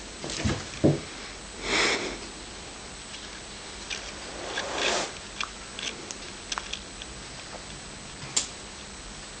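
A cat jumping at a wall: two soft thumps about half a second in as it lands, then two short breathy puffs and a few faint clicks and taps.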